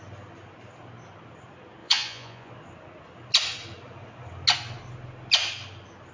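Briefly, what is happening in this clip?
Indian ringneck parakeet giving five short, harsh squawks at uneven gaps, each one sudden and brief.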